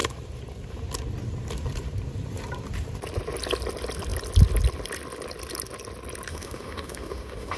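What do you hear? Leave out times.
Water pouring and splashing, with scattered knocks and clicks of handling.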